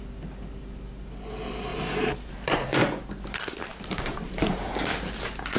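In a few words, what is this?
plastic wrap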